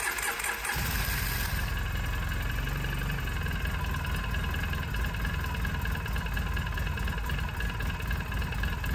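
A Polaris Sportsman 800 EFI ATV's twin-cylinder engine is started. The starter cranks for about a second, then the engine catches and settles into a steady idle. It runs on a freshly replaced fuel filter, with fuel pressure coming up to the specified 39 psi.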